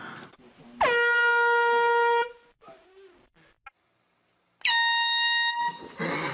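Two loud blasts of a handheld air horn, each dipping in pitch as it starts: a lower one lasting about a second and a half, then after a short gap a higher, shriller one of about a second. The horn is sounded close to a sleeping person to startle them awake, and a short yell follows the second blast.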